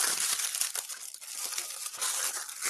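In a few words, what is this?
shrink wrap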